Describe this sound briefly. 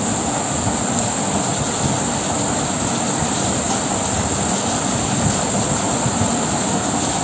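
A steady high-pitched whine that does not change, over a low rumbling background noise.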